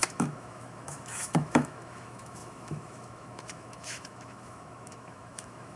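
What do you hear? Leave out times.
Masking tape being pulled off the roll, torn and pressed by hand around a water-cooling pump block: irregular rips, crinkles and small taps with pauses between them.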